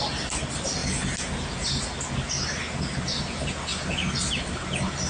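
Small birds chirping in the background, many short high chirps, over a low steady hum.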